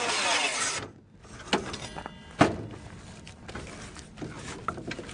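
Benchtop table saw running and cutting through a log, which cuts off suddenly about half a second in. Then a few sharp wooden knocks and small clicks as the log is handled on the saw's table, the loudest near two and a half seconds in.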